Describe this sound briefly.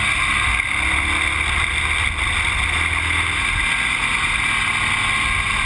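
Motor vehicle engine running on the move, its pitch rising and falling as the speed changes, over a steady loud rush of wind and road noise.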